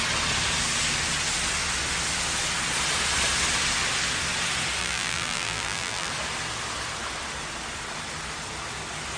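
Steady hiss of heavy rain over a low rumble of traffic on a wet road, easing a little in the second half.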